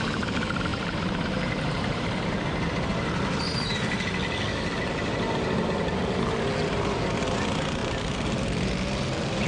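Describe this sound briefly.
A long procession of small two-stroke mopeds riding past one after another, many engines running at once in a steady, overlapping buzz, with engine notes rising and falling as riders pass and change throttle.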